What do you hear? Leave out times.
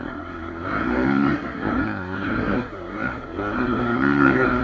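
Honda XR250 Tornado's single-cylinder four-stroke engine, bored out to 280cc and fitted with an aftermarket ProTork Powercore exhaust, pulling up a steep dirt hill climb.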